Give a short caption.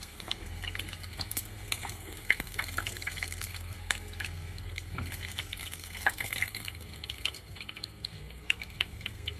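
Chicken drumsticks frying in hot oil in a nonstick pan: a steady sizzle scattered with crackles and pops.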